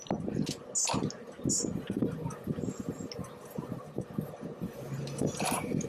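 Close, irregular clicks, taps and scrapes of wire ends being worked in a tin of soldering paste and touched with a soldering iron while the wires are tinned.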